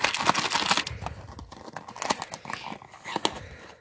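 Crinkly plastic candy packaging rustling and crackling in the hands as it is pulled out and handled, with a few sharper crackles along the way.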